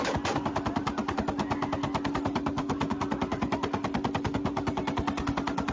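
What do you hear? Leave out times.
Toyota Supra's engine held at a fixed rev limit on a two-step launch limiter.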